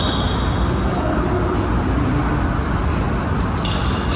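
Badminton rally: the high, ringing ping of racket strings striking the shuttlecock. One ping fades out over the first second, and softer hits come near the end, over a steady low background rumble.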